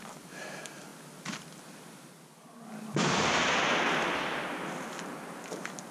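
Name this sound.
rifle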